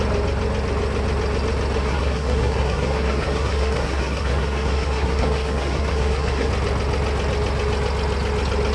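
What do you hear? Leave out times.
Fendt Farmer 2 DE vintage tractor's diesel engine running steadily under way, heard close up from the driver's seat, with a rapid, even beat.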